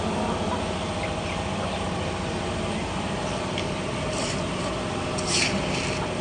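Chickens and ducks feeding on scattered feed, over a steady engine-like hum, with a few short sharp sounds from the flock, the loudest about five seconds in.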